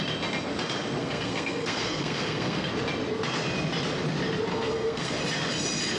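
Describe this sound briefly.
Conrail TV-61 intermodal train, highway trailers on flatcars, rolling steadily past: a constant rumble with the clatter of many wheels clicking over the rail.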